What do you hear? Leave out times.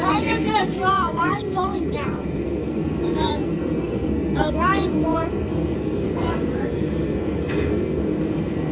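A steady low drone, with high-pitched voices calling out in short spells several times over it.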